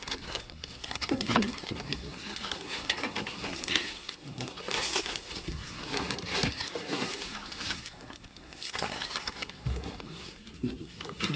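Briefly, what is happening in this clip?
Hands pulling dead leaves and debris out of a leaf-blocked roof gutter under concrete roof tiles: irregular rustles and scrapes with occasional sharp clicks.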